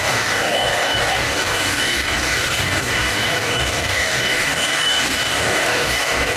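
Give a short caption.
Xiaomi G11 cordless stick vacuum running with its powered main brush on tile: a steady rush of air with a high, steady motor whine on top.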